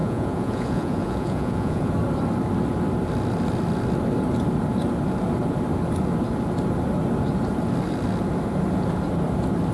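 Steady low mechanical rumble with a faint constant whine running through it, and a few faint ticks.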